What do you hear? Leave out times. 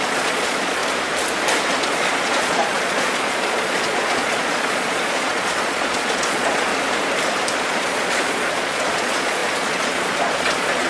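Steady rainstorm: a dense, even hiss of raindrops with scattered sharper drop ticks, a few louder ones in the later part.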